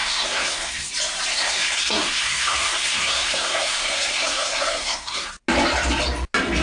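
A recording played back through a phone voice-changer app's megaphone effect: a loud, harsh rushing noise with no clear voice in it, broken by short dropouts about five and a half and six and a half seconds in.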